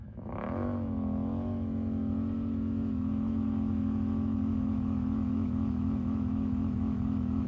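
A side-by-side UTV's engine revs up sharply about half a second in and is held at high revs for several seconds while its tyres spin in deep mud, throwing mud. The revs ease off near the end.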